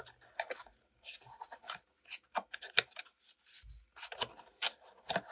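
Small cardboard box being opened by hand: faint scattered scrapes, rustles and light clicks of card as a flap is folded back and the inner tray slides out.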